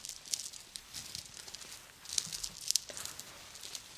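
Fingertips and nails rubbing and scratching over a lace dress and its band of rhinestone gems, making soft, scratchy rustles in short clusters, the strongest between two and three seconds in.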